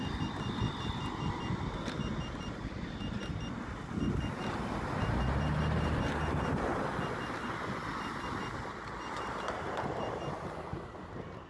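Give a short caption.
Wind rushing over the microphone of a moving electric unicycle, with runs of short high beeps that come and go throughout, typical of the wheel's speed warning.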